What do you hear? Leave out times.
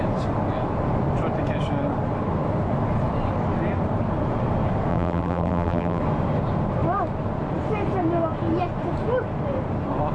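Steady engine and road rumble heard from inside a moving city bus.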